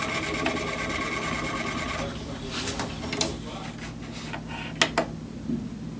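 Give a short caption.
RCA CDRW120 CD recorder reading a loaded disc.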